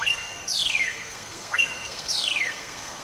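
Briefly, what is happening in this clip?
Tropical forest and river ambience.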